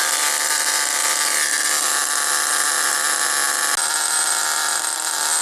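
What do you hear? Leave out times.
Small glow-fuel nitro RC car engine running steadily with its low-speed needle leaned out, which makes it run hotter.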